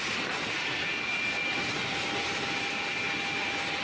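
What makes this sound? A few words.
machinery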